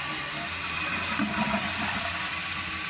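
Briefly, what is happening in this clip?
1995 Mansfield Alto toilet being flushed with its tank lid off.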